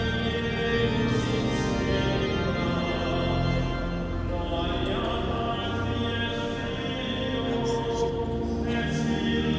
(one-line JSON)
{"date": "2010-09-09 17:29:00", "description": "Fragment of a mass in de Cathédrale de Notre Dame (2). Binaural recording.", "latitude": "48.85", "longitude": "2.35", "altitude": "46", "timezone": "Europe/Paris"}